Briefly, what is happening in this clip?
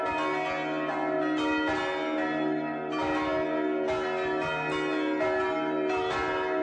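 Plenum of the church's five swinging bronze bells (volée rétrograde), heard close up inside the belfry.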